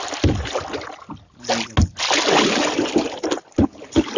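Canoe being paddled: the paddle swishes and drips in the water, with three dull knocks against the hull.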